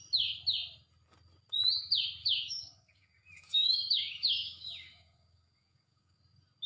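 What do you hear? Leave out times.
Oriental magpie-robins (kacer) singing.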